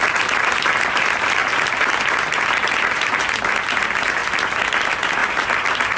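Audience applauding steadily, a dense clapping of many hands at the end of an acceptance speech.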